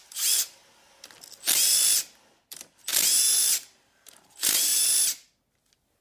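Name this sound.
impact driver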